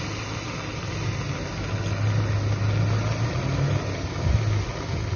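Aerosol whipped-cream can hissing steadily as cream is sprayed out, over a steady low hum.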